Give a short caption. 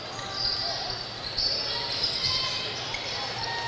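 A basketball bouncing on a hardwood gym court and short sneaker squeaks.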